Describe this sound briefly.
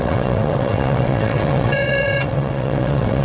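Electric train running steadily along the track, heard from the driver's cab.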